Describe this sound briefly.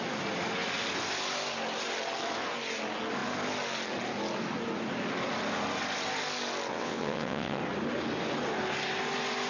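A field of IMCA Hobby Stock race cars running laps on a dirt oval, their engines rising and falling in pitch as cars come past and fade away.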